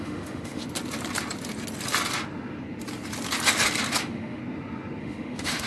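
Aluminium foil crinkling as it is peeled back off a roasting pan, in three rustling bursts over a steady low hum.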